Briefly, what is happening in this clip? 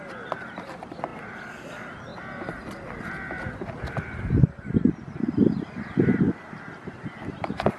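A goat moving about on a loose chipboard sheet.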